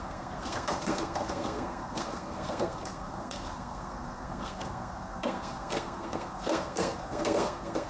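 A screwdriver and small screws clicking and scraping against the metal expansion-slot bracket of a PC case while a graphics card is screwed down. There are scattered light clicks, with a few louder ones about six and a half seconds in.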